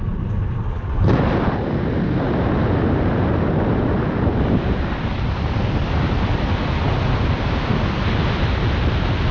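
Car driving at speed, first heard as muffled road noise inside the cabin. About one and a half seconds in it jumps to a loud, steady rush of wind buffeting the microphone as it is held outside the moving car.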